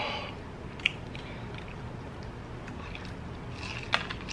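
A short breathy hiss at the start, then a man biting into a battered onion ring: mouth clicks and a crunch about four seconds in.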